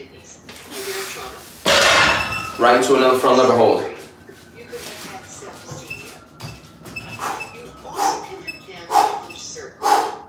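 A loaded barbell (275 lb of plates) set down on the floor after the last deadlift rep: one heavy thud about one and a half seconds in, the loudest sound here. Right after it comes a loud vocal exhale from the lifter, then several short hard breaths.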